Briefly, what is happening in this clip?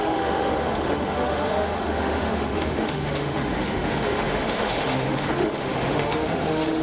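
Rally car engine driven hard, its revs rising and falling with the gear changes.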